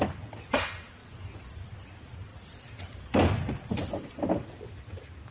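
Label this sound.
fruit bunches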